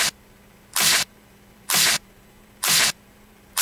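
A sampled drum hit looped in Ableton Live, sounding five times at an even pace of about once a second, each a short noisy crack, played through Ableton's Compressor on a soft-knee setting.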